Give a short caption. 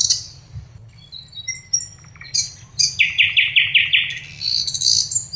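Songbirds singing in chorus: short, varied phrases and rapid trills follow one another with hardly a pause, several birds overlapping.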